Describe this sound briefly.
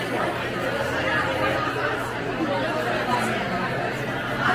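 Crowded bar room full of people chatting, many voices overlapping in a steady babble.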